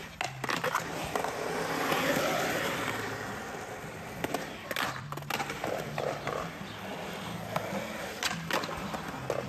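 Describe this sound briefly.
Skateboard wheels rolling on concrete, with a string of sharp clacks and knocks as the board's tail and wheels strike the concrete and the coping of a bank.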